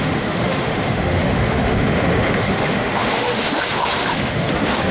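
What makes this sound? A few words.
water splash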